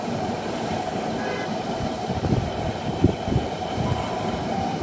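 Class 153 diesel railcar running slowly into the platform, a steady diesel-and-rail rumble. A few low thumps come about two to three and a half seconds in.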